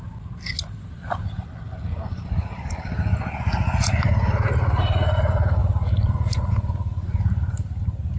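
A motor vehicle passes close by, its engine rumble swelling from about two and a half seconds in, loudest in the middle, then easing off near the end. A few sharp clicks are scattered over it.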